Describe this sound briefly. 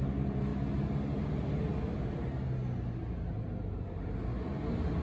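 A Volvo B9M city bus's diesel engine and road noise heard from inside the passenger cabin while the bus drives.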